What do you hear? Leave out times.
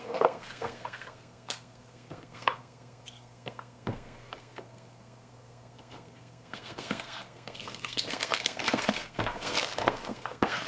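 Plastic shrink wrap and packaging crinkling and crackling as product boxes are unwrapped and opened by hand, with sharp clicks of cardboard being handled. It comes in three stretches separated by quieter pauses.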